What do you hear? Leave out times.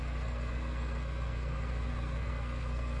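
John Deere backhoe loader's diesel engine running steadily while the loader and backhoe are worked.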